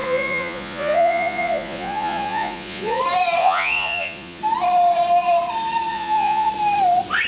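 A baby squealing and shrieking in long, held, high-pitched cries, with two sharp rising shrieks about halfway through and near the end, over the faint hiss of a garden hose spraying water.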